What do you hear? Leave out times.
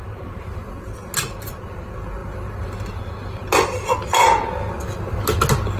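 A Thermomix TM5 ends its run milling raw sugar.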